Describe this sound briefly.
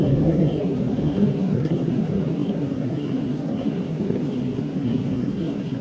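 Distant thunder rolling, a low rumble that slowly fades away.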